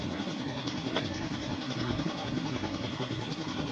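Motorcycle engine of a tricycle idling steadily, with a single sharp click about a second in.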